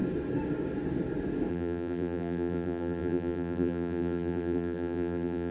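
Gas forge burner running with a steady, even rushing rumble as a knife blank heats in the flame for normalizing.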